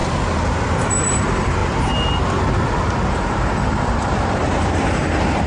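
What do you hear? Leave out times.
Road traffic.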